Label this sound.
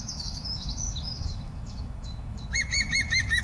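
birds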